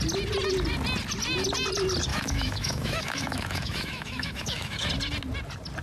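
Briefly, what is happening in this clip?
A flock of zebra finches calling busily while feeding, with many short, high, overlapping calls.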